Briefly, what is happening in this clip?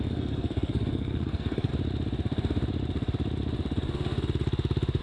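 Off-road motorcycle engine running steadily.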